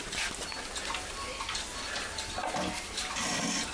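Howard Miller 341-020 mechanical pendulum clock movement ticking softly. Near the end there is a louder click and some handling as the clock's glass front door is opened.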